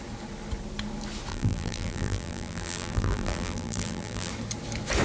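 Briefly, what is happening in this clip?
Victorinox Ranger Swiss Army knife being handled, its tools opened and closed: scattered metallic clicks and snaps as blades and implements swing out and spring shut.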